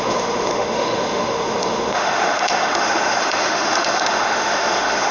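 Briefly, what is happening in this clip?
Steady electrical hum with a few light clicks and rustles from small tools and parts being handled on a workbench. The hum breaks off and changes abruptly several times.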